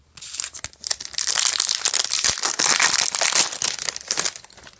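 Foil trading-card pack being torn open and its wrapper crinkled by hand: a dense, crackling rustle that starts about half a second in, is loudest in the middle and fades out near the end.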